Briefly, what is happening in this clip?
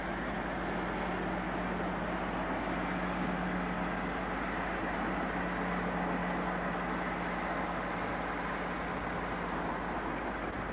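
A Class 56 diesel locomotive and its train of covered hopper wagons passing at speed: a steady rumble of engine and rolling wheels on the rails.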